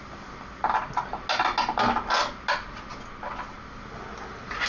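Hands handling 3D-printer parts and tools during assembly: an irregular string of light knocks and clicks, most of them between one and three seconds in, with a couple more later.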